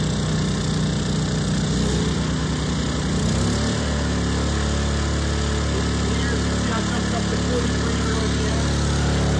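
Two Honda EU2000i inverter generators running together in parallel in eco mode: a loud, steady engine hum whose tone shifts about three and a half seconds in.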